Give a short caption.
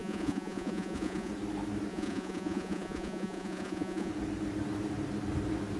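A steady mechanical hum made of several fixed low tones, running evenly without change.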